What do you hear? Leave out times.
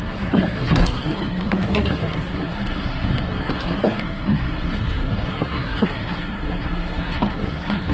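Yamaha 90 hp four-stroke outboard running steadily, with water washing along the hull.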